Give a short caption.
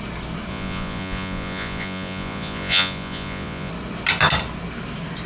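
Kitchen utensils knocking and clinking on wooden cutting boards at irregular intervals, a handful of sharp hits over a steady low hum.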